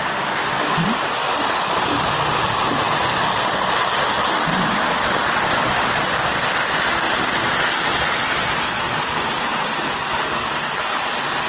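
Marx 333 toy steam locomotive and its freight cars running on toy train track: a steady rolling rumble of metal wheels on rail with a faint motor whine, swelling as the train passes close by in the middle and easing off again.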